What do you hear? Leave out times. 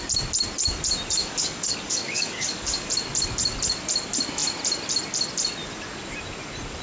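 Natural outdoor ambience.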